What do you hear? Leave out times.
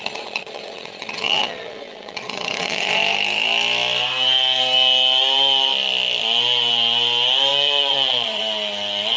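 Two-stroke chainsaw running at high revs while cutting, its engine pitch wavering up and down as the chain loads and frees in the wood.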